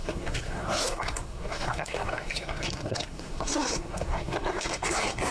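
Close-miked eating sounds of thick noodles in a spicy sauce: wet chewing and mouth clicks, with longer slurps about a second in, near the middle and near the end as the noodles are sucked in.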